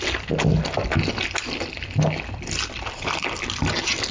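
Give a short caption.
Close-miked eating sounds of two people slurping and chewing saucy instant noodles: wet smacking and sucking, with a few longer, louder slurps.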